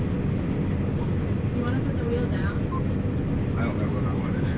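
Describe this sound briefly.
Combine harvester running steadily while cutting soybeans, heard from inside its cab: a constant low engine and machinery drone that does not change in level.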